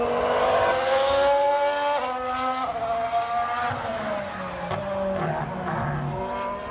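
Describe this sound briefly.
Formula One car's V6 turbo engine accelerating hard out of a corner.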